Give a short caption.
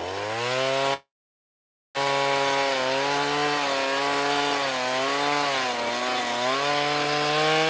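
Two-stroke carving chainsaw revving and cutting into a wooden sculpture, its pitch repeatedly climbing and dipping as the chain bites and frees.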